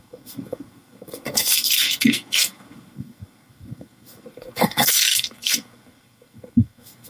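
Paper and plastic rustling in two short bursts, about one and five seconds in, with a few faint taps between: a sticker sheet and card being handled while adhesive dot stickers are peeled off and pressed down.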